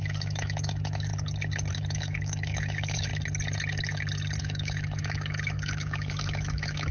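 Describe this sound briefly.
Small waterfall in a formicarium's water feature, trickling and splashing over pebbles into a shallow pool with many small drips, over a steady low hum.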